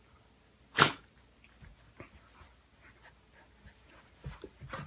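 A dog blows out sharply through its nose once, about a second in, then makes several softer sniffs and snuffles near the end.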